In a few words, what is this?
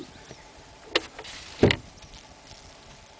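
fish splash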